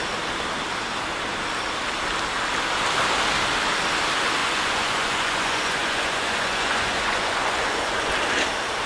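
Steady heavy rain during a thunderstorm, an even dense hiss.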